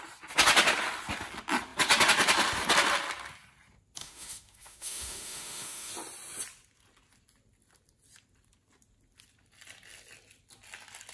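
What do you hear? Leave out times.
Glitter and small sequins rattling rapidly in plastic shaker containers as they are shaken out, in four bursts.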